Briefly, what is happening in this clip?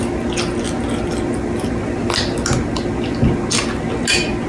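A person chewing food, faint.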